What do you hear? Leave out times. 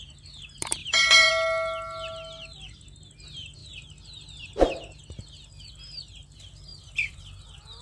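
Birds chirping constantly, high and rapid, with a few sharp knocks.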